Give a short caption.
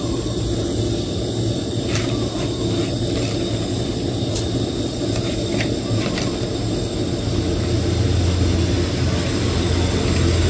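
Steady low rumble of a large pot of broth heating on the burner, the surface bubbling. A few light taps come as noodles are shaken from a plastic basket into the pot.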